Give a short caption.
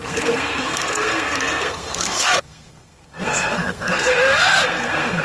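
Axial UMG10 RC rock crawler's electric motor and gears whining, the pitch rising and falling over and over as the throttle is worked, with small clicks and knocks.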